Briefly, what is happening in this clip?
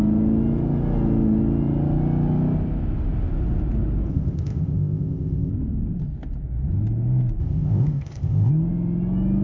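Camaro ZL1 1LE's supercharged 6.2-litre LT4 V8, fitted with a full 3-inch cat-back exhaust, heard from inside the cabin pulling through the gears: the engine pitch climbs, drops suddenly at each shift, and climbs again.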